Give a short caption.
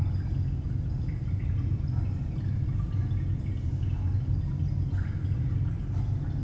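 Dark ambient drone: a steady deep rumble with sparse faint drip-like blips above it.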